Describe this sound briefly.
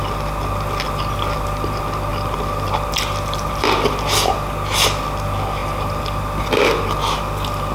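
Close-miked chewing and biting by a person eating, with frequent short crunches of crispy fried pork skin (lechon kawali).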